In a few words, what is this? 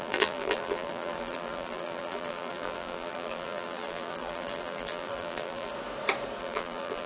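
grinder fixture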